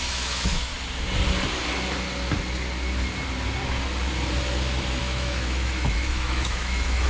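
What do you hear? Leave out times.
Samsung Jet 70 cordless stick vacuum running steadily as its floor brush is pushed across the floor, with a few sharp knocks.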